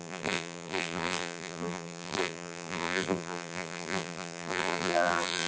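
Pole-mounted harvesting chisel (dodos) striking an oil palm's frond bases and fruit-bunch stalk: four sharp chops about a second apart, cutting the bunch free.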